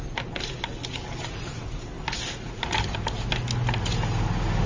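Hands rubbing turmeric and salt into raw fish pieces on a plastic plate: soft wet squishing with scattered light clicks and taps of fingers and nails against the plate. A low steady hum comes up about three seconds in.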